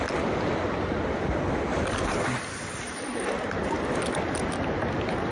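Fast-flowing river water rushing steadily, with a few light knocks and bumps scattered through.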